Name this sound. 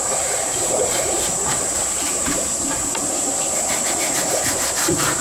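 insect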